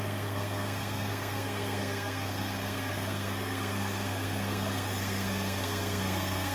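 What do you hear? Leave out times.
Caterpillar D6R XL bulldozer's diesel engine running steadily with a regular pulsing in its note.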